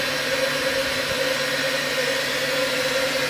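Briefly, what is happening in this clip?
FEBA F600 SL single-knife lathe slitter running, its circular knife and the foam log spinning through a slitting cut. It makes a steady, unbroken hiss over a steady hum.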